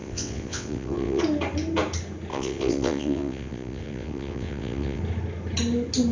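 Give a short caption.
A person's voice making wordless sounds that slide up and down in pitch, over a steady low hum.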